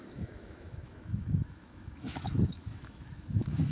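Wind buffeting the microphone: an uneven low rumble, with a brief louder rush a little past halfway.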